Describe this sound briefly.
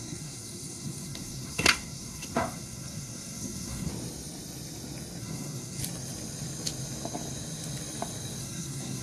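A kitchen knife taps and scrapes sharply a handful of times on a wooden cutting board as chopped onion is pushed off into a metal tray, over a steady background hiss.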